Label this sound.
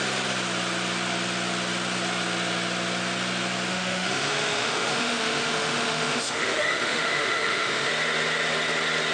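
stump grinder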